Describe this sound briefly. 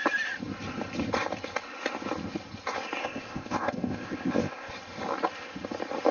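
Footsteps of a person walking, an irregular series of crunching and knocking steps, first over snow and then on the hard floor inside a brick barrack.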